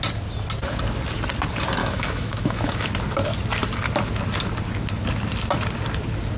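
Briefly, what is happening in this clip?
Knife chopping on a cutting board.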